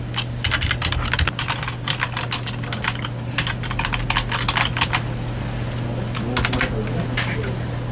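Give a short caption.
Typing on a computer keyboard.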